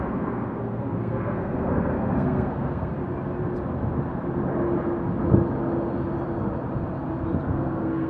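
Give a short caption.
Outdoor city ambience.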